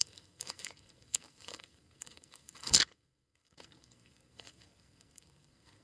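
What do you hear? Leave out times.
White slime squeezed and kneaded by hand, giving irregular crackling and crunchy pops.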